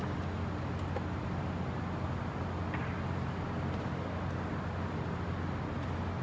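Steady low hum of background machinery, with a few faint clicks of wooden chess pieces being set down and the chess clock being pressed.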